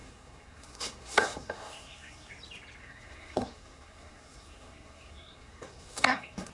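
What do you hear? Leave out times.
Chef's knife chopping an onion on a wooden cutting board: a few separate knocks.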